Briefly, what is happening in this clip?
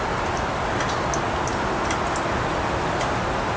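Steady rain hiss with many irregular, sharp drip ticks of raindrops landing close by.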